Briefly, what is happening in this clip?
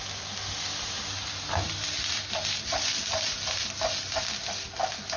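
Chopped red onion and smoked salmon sizzling in olive oil in a nonstick frying pan.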